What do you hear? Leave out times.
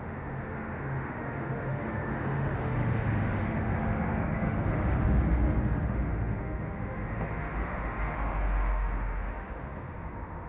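Road traffic on a city street: cars drive past close by one after another, about five passes that each swell and fade over a steady traffic hum.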